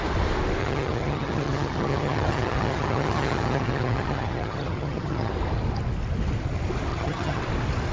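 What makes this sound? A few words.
waves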